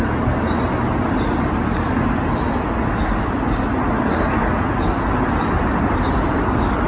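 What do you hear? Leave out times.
Eurocopter EC135 twin-turbine police helicopter flying high overhead: a distant, steady rotor and engine drone over the noise of the city.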